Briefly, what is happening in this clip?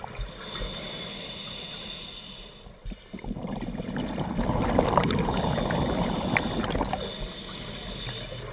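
Scuba diver breathing through a regulator underwater.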